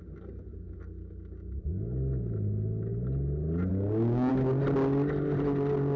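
Opel Monterey 4x4's engine working through soft sand, with knocks and rattles over the rough track at first, then revving up for about three seconds from about one and a half seconds in and held steady at high revs.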